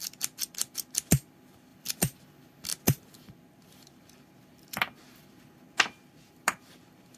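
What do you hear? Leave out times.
Small metal clicks and clacks from a miniature 1:3 scale metal 1911 keychain toy pistol as its parts are handled and fitted together.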